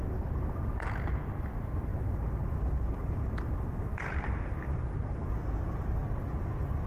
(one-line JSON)
{"title": "pedestrian bridge echoes, Vienna", "date": "2011-08-12 10:24:00", "description": "echoes from under the pedestrian bridge", "latitude": "48.22", "longitude": "16.42", "altitude": "160", "timezone": "Europe/Vienna"}